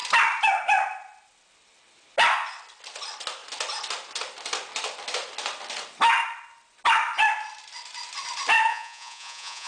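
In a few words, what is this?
barking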